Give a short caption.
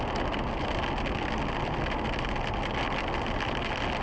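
Inside the cabin of a 2008 Ford Crown Victoria Police Interceptor driving on a wet road: steady tyre hiss and road noise over the 4.6-litre V8's drone.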